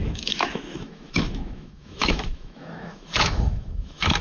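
Five sharp knocks, spaced roughly a second apart, with quiet gaps between them.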